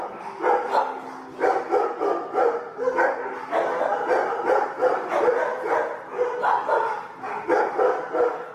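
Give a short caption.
Shelter dogs barking in their kennels.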